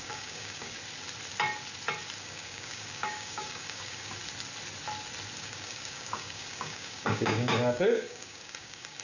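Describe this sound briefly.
Kefta meatballs with diced onion and garlic sizzling steadily in olive oil in a non-stick sauté pan, browning. A wooden spatula makes scattered ticks and scrapes against the pan.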